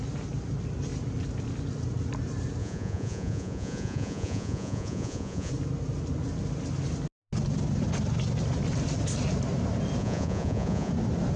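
Steady low rumbling outdoor background noise. It breaks off briefly about seven seconds in and comes back louder, with a faint, short, pitched call around three and a half seconds in.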